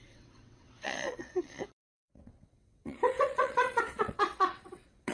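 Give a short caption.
A person laughing in quick runs of short, pitched bursts, broken by a brief silence and a single sharp knock.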